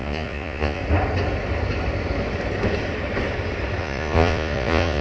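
LDH diesel-hydraulic shunting locomotive's engine running with a steady low hum as it rolls slowly past, with a few sharp clicks and knocks from its wheels over the rail joints.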